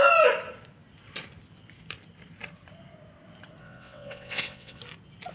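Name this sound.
rooster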